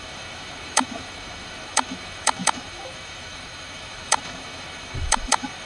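Computer mouse clicking, about seven sharp clicks at irregular intervals, some in quick pairs.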